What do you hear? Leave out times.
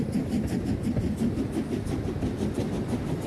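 Saxon VI K narrow-gauge steam locomotive 99 1715-4 chuffing in a quick regular beat as it works its train past, the chuffing growing louder as it comes closer.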